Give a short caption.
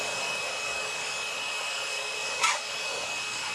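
Shop vacuum running steadily with a high motor whine, drawing through a hose at a hand scraper, with several short sharp scrapes or knocks as old paint is scraped from a wood window frame.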